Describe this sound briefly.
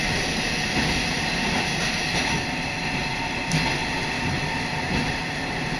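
Inside a moving diesel railcar: the steady rumble of the engine and wheels at speed, with scattered short clicks from the track.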